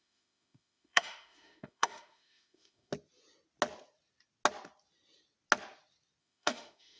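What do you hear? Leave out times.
Husqvarna carpenter axe chopping into a log, splitting off firewood sticks.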